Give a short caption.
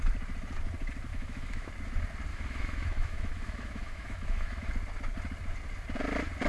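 450 cc dirt bike engines, a Yamaha YZ450 and a Kawasaki KX450, running and revving unevenly while being worked up a rocky climb.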